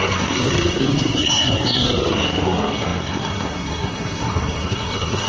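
Busy city road traffic: engines of cars, motorbikes and a three-wheeled auto-rickshaw passing close, a steady mix of engine rumble and road noise.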